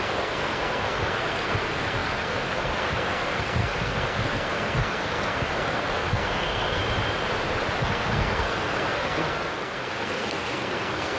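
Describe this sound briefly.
Steady, even hiss of forest ambience at night.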